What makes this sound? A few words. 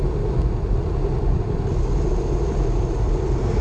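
wind noise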